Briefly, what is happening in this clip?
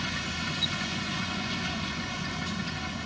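Tractor pulling a Krone round baler as it bales grass, the engine and baler running steadily with an even whine.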